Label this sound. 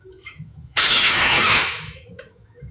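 drill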